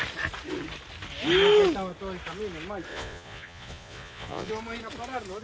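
Men's voices on the move, mostly unclear talk with one loud drawn-out call about a second in, over faint footsteps on a dirt path.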